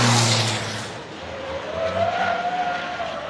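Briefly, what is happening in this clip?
Full-size racing trucks' diesel engines running hard as they lap a circuit. Several swell and fade as they pass one after another, and the engine pitch rises and falls with revving and gear changes.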